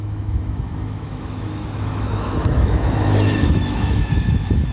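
Alexander Dennis Enviro 200 single-deck bus's diesel engine running as the bus approaches and draws up alongside, growing louder toward the middle. A high whining tone joins about three seconds in.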